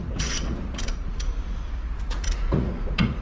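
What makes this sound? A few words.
ratchet wrench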